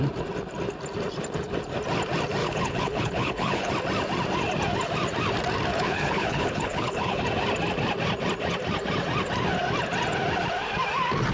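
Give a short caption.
Radio-controlled scale crawler truck's electric motor and gearbox whining as it crawls up a steep rock slab. Rapid clicking and crackling runs under the whine through most of it.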